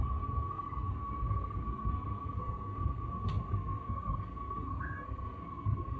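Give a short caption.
Airliner cabin noise during the descent: a steady low rumble with a continuous high whine on top.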